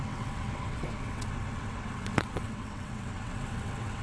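Car engine idling steadily in Park with a faint, very low-pitched whistling noise over it, which the owner takes for a potential problem with the car. A single sharp click sounds about halfway through.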